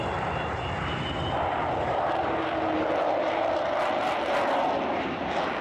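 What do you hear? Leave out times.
Avro Vulcan's four Rolls-Royce Olympus turbojets as the bomber flies past overhead, growing steadily louder.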